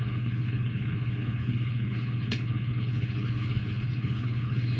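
Steady low hum like an idling engine, with one light click about halfway through.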